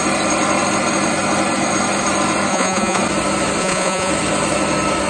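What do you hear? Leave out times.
Small metal lathe running at a steady speed with an even hum, spinning a fountain pen part while an abrasive stick is held against it for sanding.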